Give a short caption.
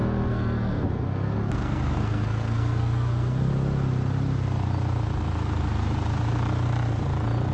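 Engine of an off-road side-by-side running under load on a muddy trail, its pitch rising and falling again and again as the throttle is worked.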